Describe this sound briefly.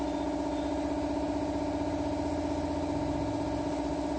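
Air compressor running with a steady hum, under the hiss of a compressed-air spray gun spraying lacquer.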